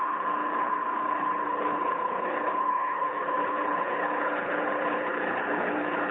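Hwacheon M4-5AX five-axis milling center machining a steel mold with an end mill: a steady high whine over a hiss, fading slightly after the middle.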